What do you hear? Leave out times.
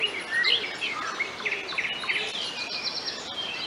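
Several songbirds singing at once, a faint, continuous mix of overlapping trills, chirps and whistled phrases.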